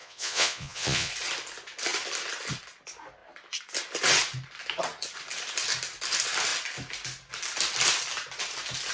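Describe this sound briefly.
Clear plastic wrapping crinkling and rustling in irregular bursts as it is pulled off a small telescope.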